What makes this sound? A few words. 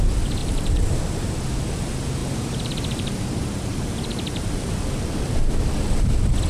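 wind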